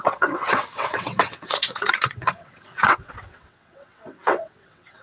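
A cardboard trading-card box being handled and its foil-wrapped pack taken out by hand: a quick run of small rustles and clicks, then two single sharp taps later on.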